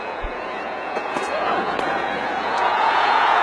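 Cricket ground crowd noise, with a sharp crack of bat on ball about one and a half seconds in. The crowd then swells as the shot runs away for a boundary four.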